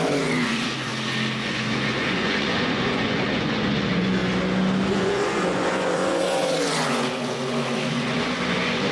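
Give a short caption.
GT3 race cars at speed on track. Their engines climb in pitch under acceleration and drop sharply at each upshift, with falling notes as they brake into corners.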